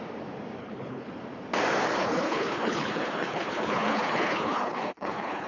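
Road traffic noise on a street: a steady low rumble that jumps suddenly to a loud, broad rush about one and a half seconds in, as of a vehicle going past close by, then slowly fades.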